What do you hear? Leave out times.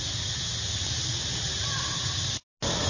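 Steady insect chorus, a high even buzz.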